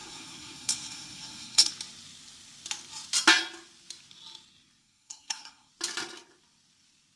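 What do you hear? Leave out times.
Besan pakoras sizzling in hot oil in a steel kadhai while a metal ladle scrapes and clicks against the pan, lifting them out.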